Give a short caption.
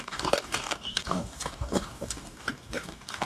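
Piglets and a sow grunting while they root and feed, with many short, sharp clicks and crunches from their snouts and chewing.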